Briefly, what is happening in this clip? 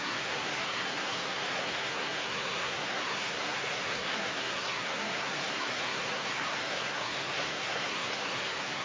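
Steady rush of river white water from a nearby waterfall, an even roar without a break.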